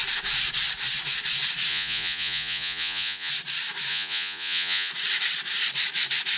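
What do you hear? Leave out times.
Sandpaper rubbed by hand over a urethane-coated wooden countertop in quick, even back-and-forth strokes: a light scuff-sanding between coats of finish. A couple of low knocks come just before the sanding starts.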